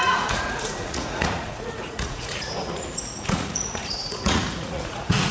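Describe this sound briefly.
A basketball bouncing and being dribbled on a hardwood court, in short sharp knocks throughout, with players' voices calling out, all echoing in a large sports hall.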